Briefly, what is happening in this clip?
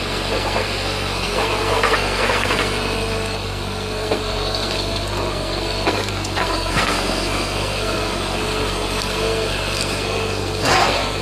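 John Deere 810E forwarder running steadily while its crane loads logs, with a constant hum and whine. About half a dozen sharp knocks of logs striking the load are spread through it.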